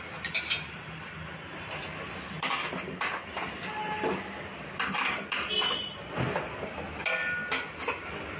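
Hand tools clinking and knocking on a washing machine's steel base plate and mounting nuts as a screwdriver works the nuts loose: about a dozen scattered metallic clinks, some ringing briefly, over a steady low hum.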